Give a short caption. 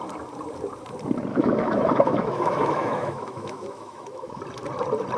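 Scuba diver's regulator exhaust, heard underwater.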